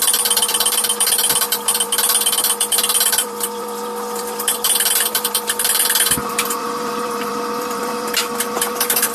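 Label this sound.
power wrench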